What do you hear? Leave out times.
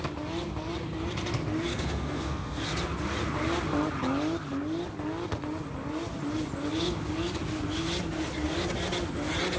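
Car doing a burnout on a street.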